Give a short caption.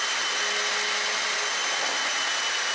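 Porsche Cayenne 3.0-litre turbocharged V6 running in gear on a chassis dynamometer, its wheels driving the rollers.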